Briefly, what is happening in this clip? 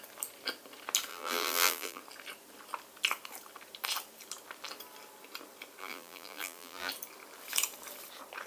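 Close-up eating sounds: biting into and chewing soft bread spread with Nutella and topped with vanilla ice cream, full of quick wet mouth clicks.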